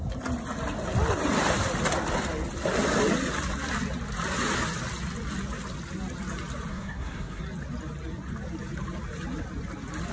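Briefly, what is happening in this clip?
Water splashing and sloshing in a cold plunge pool as bathers dunk and wade through it, against the chatter of voices around the pool and a low rumble.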